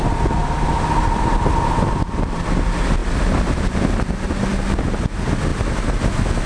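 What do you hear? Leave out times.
MINI's engine running hard on a race track, heard from inside the cabin over heavy road and wind noise. The engine pitch steps up and down with the driving.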